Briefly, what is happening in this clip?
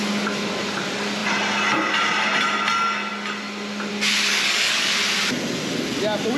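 Milking parlour machinery running.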